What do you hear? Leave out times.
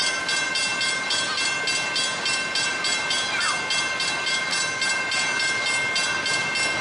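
Mechanical railroad crossing bell ringing steadily with rapid, even strokes.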